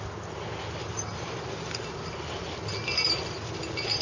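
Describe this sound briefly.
Light metallic jingling from a cat's collar as it rolls in the dirt.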